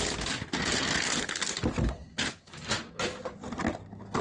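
Cardboard trading-card hanger box being opened and handled: a rasping scrape of cardboard for about a second and a half, then scattered scrapes and taps, with a louder knock near the end.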